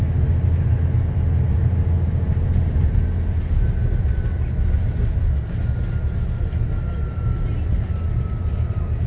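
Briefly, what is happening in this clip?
ADL Enviro400 MMC double-decker bus heard from inside on the move: a loud, steady engine and road rumble.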